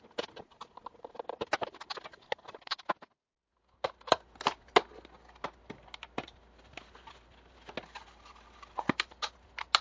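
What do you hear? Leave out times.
3D-printed plastic box parts clicking and knocking as they are handled and fitted together by hand. A screwdriver works at a hinge.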